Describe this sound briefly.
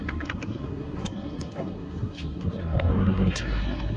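A Scania OmniCity city bus heard from inside while driving.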